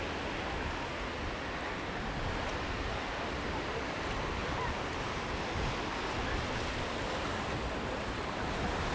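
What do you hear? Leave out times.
Surf washing steadily onto a sandy beach, mixed with the indistinct chatter of a beach crowd, and wind rumbling on the microphone.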